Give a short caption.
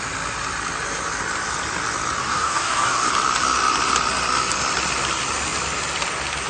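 HO scale model diesel locomotives and freight cars running past on the track.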